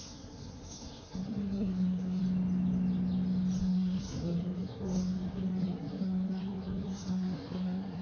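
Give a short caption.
Small birds chirping throughout, over the steady hum of a distant jet ski engine running at speed.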